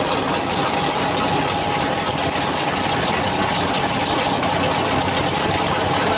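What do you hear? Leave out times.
Drag car engine idling steadily and loudly at the starting line, with no revving.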